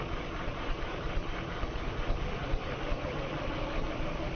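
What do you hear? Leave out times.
Sewing machine running steadily, stitching a turned-under hem on the edge of a dress facing.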